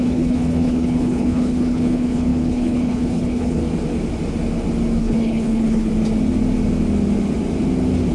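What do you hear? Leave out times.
Alexander Dennis Enviro 200 MMC single-deck bus running on the road, heard from inside the passenger saloon: the diesel engine and drivetrain give a steady drone with a humming tone.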